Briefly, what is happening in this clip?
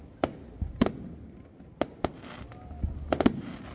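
Fireworks display going off.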